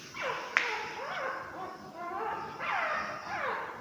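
Newborn puppies squealing and whimpering: a string of high cries that each fall in pitch, with a sharp click about a second in.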